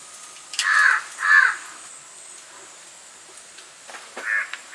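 A crow cawing: two harsh caws about a second in, then two more near the end.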